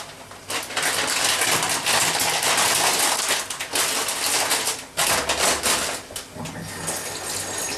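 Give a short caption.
Kitchen tap running into a stainless steel sink.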